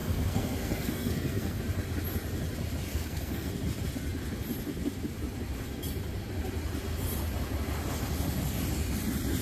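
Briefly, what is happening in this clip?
Freight train of ethanol tank cars rolling steadily past a grade crossing, the wheels clacking over the rail joints with brief high wheel squeals now and then.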